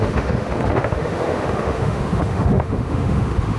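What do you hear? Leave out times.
A motorcycle tricycle's engine running while under way, swelling in bursts as it pulls, with wind buffeting and many short rattles and knocks from the ride over the concrete road.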